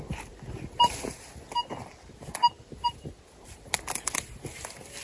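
Metal detector giving four short, faint beeps as it is swept over the ground, over a low rustling of brush.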